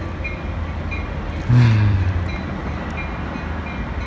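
Distant approaching commuter train, a steady low rumble, with a faint high ding repeating about every half second. About two seconds in, a short low sound falling in pitch is the loudest moment.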